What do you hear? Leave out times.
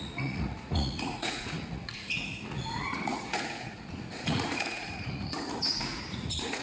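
Squash rally: the ball cracking off racket strings and the court walls in an irregular run of sharp hits, with shoes squeaking and shuffling on the hardwood floor.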